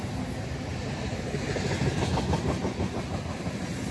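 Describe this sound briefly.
Freight train of tank cars rolling past at close range: a steady rumble of steel wheels on the rails with a rapid run of clicks over the track joints, swelling slightly a few times as cars go by.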